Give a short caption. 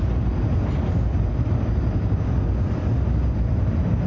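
NJ Transit commuter train of double-deck coaches rolling past close by, its wheels rumbling steadily on the rails.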